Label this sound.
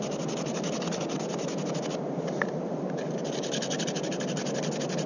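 knife scraping wood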